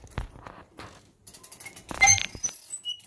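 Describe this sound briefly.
Weight-driven Gamewell fire-alarm apparatus set going: irregular mechanical clicks and knocks with many short, high squeaks as its mechanism runs.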